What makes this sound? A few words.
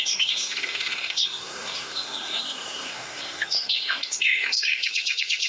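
bird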